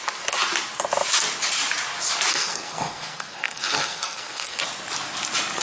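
Newborn Tibetan terrier puppies squirming against each other on a whelping pad: soft rustling with scattered small clicks and scuffs, and small puppy noises now and then.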